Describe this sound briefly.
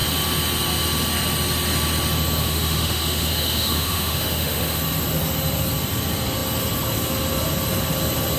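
Two-extruder cascade plastic pelletizing line running: a steady, loud machine drone with a strong low hum and a few steady high whining tones.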